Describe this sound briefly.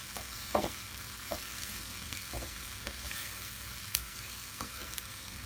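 Sliced onions with crushed ginger, garlic and green chillies sizzling in coconut and cooking oil in a non-stick pan while a silicone spatula stirs them, with scattered light taps and scrapes of the spatula against the pan.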